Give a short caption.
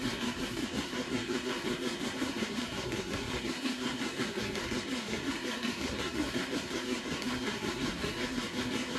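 A steady machine hum with an even hiss above it, unchanging throughout.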